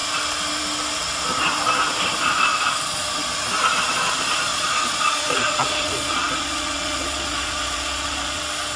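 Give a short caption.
CNC router spindles running and routing into wooden sheet: a steady hissing noise with a faint whine.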